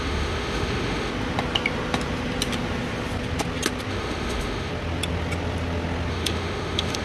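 Light clicks and taps of a razor-blade scraper and an LED light strip being handled, with one sharp click about four seconds in as the blade is pressed through the strip. A steady low hum runs underneath.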